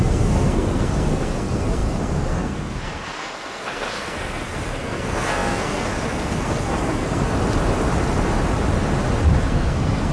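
Ocean surf breaking and washing onto a beach: a steady rush of waves that dips about three seconds in and then swells again. A short low thump comes near the end.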